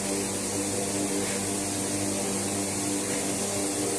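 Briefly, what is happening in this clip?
52-inch high-speed fingerless corrugation machine running: a steady mechanical drone with several constant hum tones over an even hiss.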